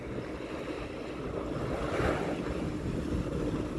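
Speedboat engine running as it comes in toward the shore, mixed with wind on the microphone, with a rushing swell about two seconds in.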